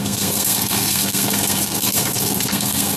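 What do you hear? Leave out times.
Beaten egg sizzling in olive oil in a non-stick frying pan, with crackles and a metal slotted turner scraping the pan as the egg is lifted and folded over. A faint steady low hum runs underneath.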